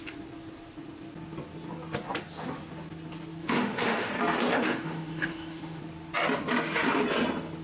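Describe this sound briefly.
Wire oven rack and aluminium foil baking tray clattering and scraping as the tray is slid into a small countertop electric oven.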